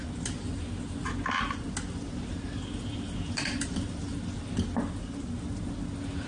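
Metal knife and fork clicking and scraping against a glass baking dish while cutting and lifting out a piece of brownie: a few short clicks and scrapes, the loudest about a second in, over a low steady hum. The sound cuts off abruptly near the end.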